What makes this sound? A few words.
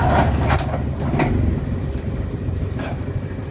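motor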